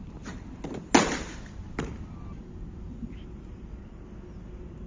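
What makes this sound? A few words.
cricket bat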